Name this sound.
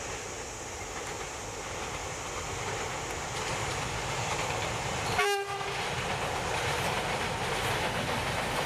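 freight train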